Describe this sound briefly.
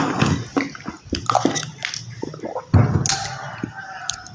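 Close handling noise: irregular small clicks, scrapes and rustles as fingers work an aluminium heatsink plate fitted with MOSFETs and resistors, bending a component lead.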